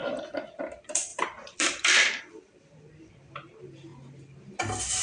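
Kitchen handling noises: a few knocks and scrapes of a cooking spatula and containers around a stainless steel frying pan on a gas stove. Near the end comes a half-second burst of hiss that stops abruptly.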